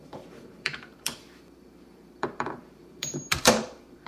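A chain-reaction machine of wooden track and plastic construction-toy parts running, with a string of light clicks and knocks as balls roll and parts trip. A louder knock comes near the end.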